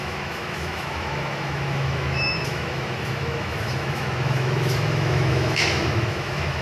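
A low, uneven background rumble, growing a little louder past the middle, with a few faint ticks and one sharp click a little after five and a half seconds in.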